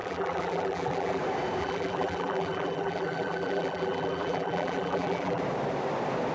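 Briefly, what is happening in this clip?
A 200 series Shinkansen train pulling out of an underground station: its last car passes and its running noise carries on from the tunnel as it departs, echoing in the station.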